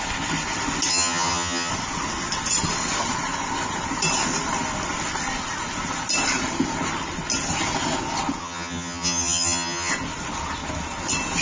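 Food being stirred in a pot, a metal utensil knocking and scraping against the pan about every second and a half, over a steady sizzle of frying.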